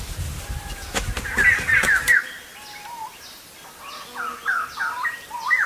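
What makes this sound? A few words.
bird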